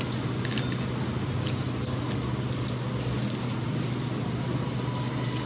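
Close-up eating sounds of rice and chicken eaten by hand: wet chewing and mouth clicks, scattered and irregular, over a steady low hum.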